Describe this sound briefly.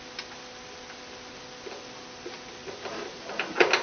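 Small metal clicks, taps and scrapes of a Marelli ignition distributor being lifted, turned one gear tooth and seated back into a Porsche flat-six's crankcase by hand: scattered light handling noises.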